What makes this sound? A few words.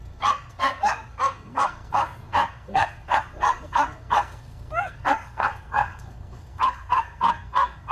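dog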